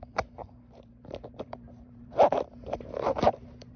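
Close handling noise from the recording device: a few sharp clicks, then two louder scraping rustles about two and a half and three and a half seconds in.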